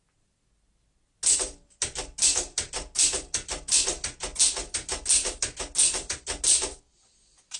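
1940 Royal Signet manual typewriter being typed on: a quick run of sharp clacks as the typebars strike the paper, starting about one and a half seconds in. A short pause comes about seven seconds in, then a few more clacks near the end.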